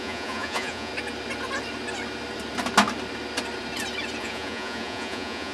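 Knocks and rattles from a large white appliance being tipped back and wheeled on a hand truck, the loudest knock about three seconds in, over a steady background hum.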